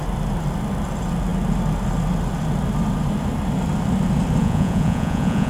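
Manchester Metrolink M5000 tram running past at close range: a steady low rumble of its wheels and running gear on the rails.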